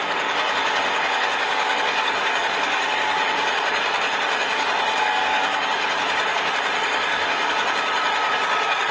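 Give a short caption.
Old milling machine running under cut: a flat end mill grinding a curve into a metal barrel clamp, giving a steady gear whine over a fast chattering rattle. The whine's pitch bends briefly a few times.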